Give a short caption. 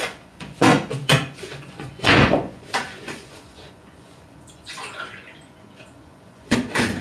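Kitchen cabinet door and dishes knocking as a glass of water is fetched: a handful of sharp knocks.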